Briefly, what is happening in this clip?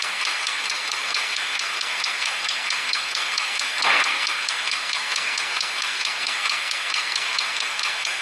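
Mechanical wind-up kitchen timer's clockwork ticking, faint, quick and perfectly even as it counts down.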